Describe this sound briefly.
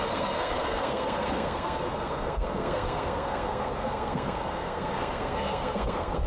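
Running noise of a BLS passenger train heard from inside the coach: a steady rumble and rush of wheels on rail with occasional faint clicks.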